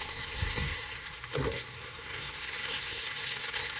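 Hash browns sizzling as they fry in a pan, a steady hiss, with one sharp knock about one and a half seconds in.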